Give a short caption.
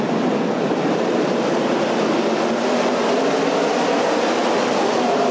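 A full field of NASCAR stock cars' V8 engines running together around the track: a constant loud roar with several engine notes rising and falling over one another as cars pass.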